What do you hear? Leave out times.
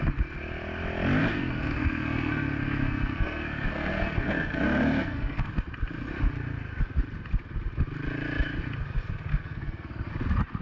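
Honda dirt bike engine running on a rough dirt trail, revving up and easing off again and again, with knocks and clatter from the bike over the bumps.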